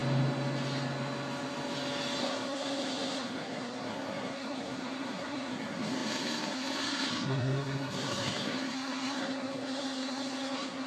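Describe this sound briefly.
Hydraulic vertical mixer running empty, its agitator turning in the steel tank: a steady mechanical whine and hum.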